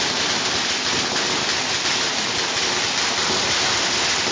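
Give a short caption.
A Mothers brand 2000-wala string of Sivakasi firecrackers going off.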